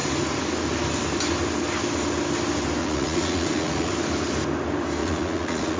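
Metal spatula stirring and scraping chicken livers and chillies around a metal wok, with light scrapes against the pan, over the steady sizzle of the reducing sauce.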